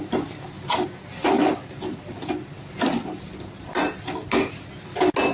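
Spoon scraping and pressing a thick sweet-corn and grated-cheese dough around a nonstick kadai, in a run of short, irregular strokes about every half second to second as the cheese is mixed in.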